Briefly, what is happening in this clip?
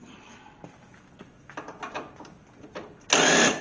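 A power tool run in short bursts, driving the bolts that hold a strut rod to the lower control arm.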